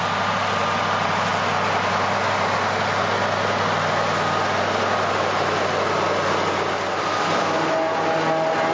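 Scania V8 diesel engine in a Steiger Cougar tractor running steadily under load while pulling a cultivator, heard close up from beside the engine bay.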